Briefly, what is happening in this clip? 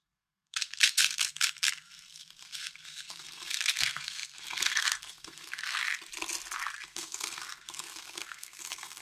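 Dry soap crunching and crackling as hands crush rolled soap curls and squeeze handfuls of dry soap flakes.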